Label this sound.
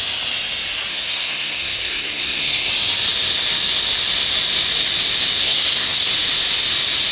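unloader valve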